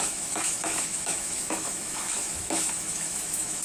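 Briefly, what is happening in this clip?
Chopped vegetables sizzling in hot oil in a steel wok over a full gas flame, with a steady frying hiss. Short clicks and scrapes of a plastic spoon come throughout as diced carrot is pushed off a plate into the pan.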